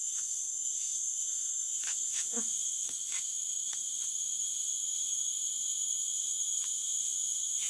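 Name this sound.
insects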